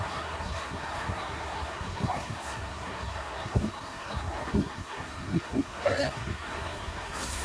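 Open-air ambience with a steady hiss and scattered low thumps. A faint, distant voice is heard briefly, clearest about five and a half seconds in.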